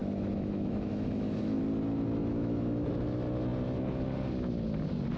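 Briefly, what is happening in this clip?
Yamaha sport motorcycle's engine heard from the rider's seat while cruising.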